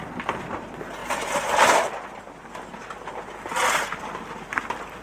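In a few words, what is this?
coal shovel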